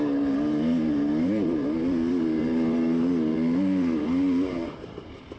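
KTM 300 TPI two-stroke dirt bike engine pulling under throttle, its pitch wavering up and down as the throttle is worked. It drops off throttle about four and a half seconds in.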